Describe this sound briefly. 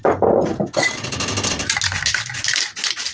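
Crumpled plastic bag crinkling and rubbing against the wet spray paint on poster board.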